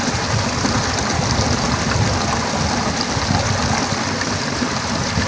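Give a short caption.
Steady rushing and trickling of water flowing in a small muddy irrigation ditch, with irregular low rumbles and a couple of brief soft knocks.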